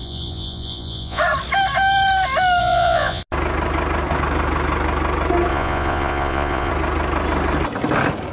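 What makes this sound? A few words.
rooster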